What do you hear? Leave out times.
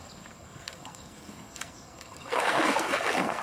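River water splashing and sloshing in several short bursts as a person wades waist-deep and moves through floating plants.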